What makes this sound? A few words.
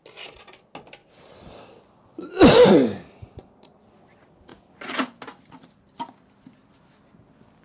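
cough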